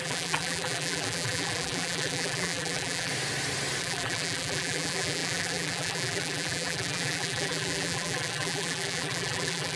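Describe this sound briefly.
Chicken gizzards deep-frying in a pot of hot oil: a steady sizzling hiss over a constant low hum.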